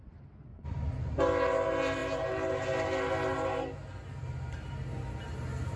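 CSX diesel freight locomotive's multi-chime air horn blowing one long blast over the low rumble of the passing locomotives, with a second blast starting near the end.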